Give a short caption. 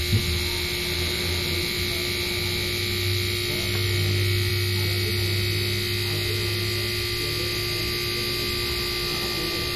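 A small electric motor hums steadily while pressurising a car's air-conditioning system through the gauge manifold, pumping it up towards 300 for a leak test after the compressor and condenser were replaced.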